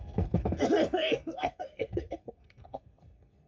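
A man coughing and clearing his throat, mixed with short hisses of a cologne spray bottle being spritzed at his neck. The busiest stretch comes about half a second in.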